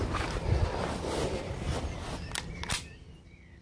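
Two sharp clicks from a handled CO2 blowback Luger P08 airsoft pistol, about a third of a second apart, the second louder, over a faint hiss. The sound then cuts off suddenly.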